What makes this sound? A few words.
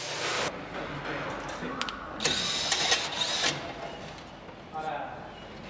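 cordless drill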